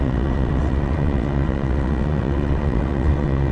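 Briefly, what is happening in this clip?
Jet airliner cabin noise in cruise, heard from inside the cabin: a steady low drone of engines and airflow, with several constant hum tones running through it.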